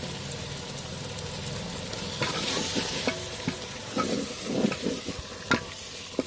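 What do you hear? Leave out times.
Raw meat sizzling as it fries in hot mustard oil with onions in an aluminium pot.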